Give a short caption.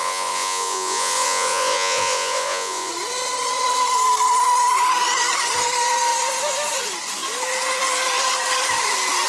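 Several Mini Mono radio-controlled racing boats running at speed, their motors giving a steady high whine over the hiss of water.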